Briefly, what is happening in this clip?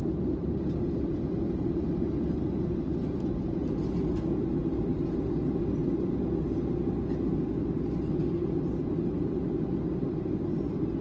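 Steady cabin noise of a Boeing 737 jet airliner in flight, heard inside the cabin: an even, low rush of engines and airflow.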